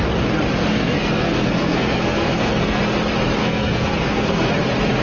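Doosan DBC130II CNC horizontal boring mill running: a steady machine hum with a low drone and an even whirring hiss over it.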